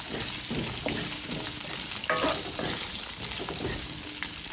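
Bell pepper and red onion pieces sizzling in hot oil in a nonstick wok, stirred with a plastic spatula. A steady frying hiss runs under a few short scrapes and taps of the spatula against the pan.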